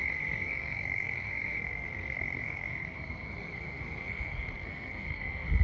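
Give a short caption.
A chorus of frogs trilling continuously on one high, steady pitch, several callers overlapping and taking over from one another. A few low thuds stand out now and then.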